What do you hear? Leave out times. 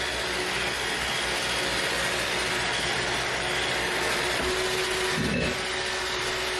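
iRobot Roomba robot vacuum running: a steady motor and brush whir with a constant hum.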